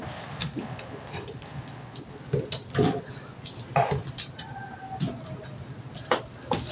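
Knife tapping and scraping on a cutting board as okra is cut and swept off, a handful of separate knocks, over steady cricket chirring.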